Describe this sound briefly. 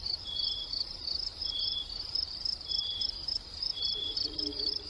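Crickets chirping steadily in a fast, pulsing trill.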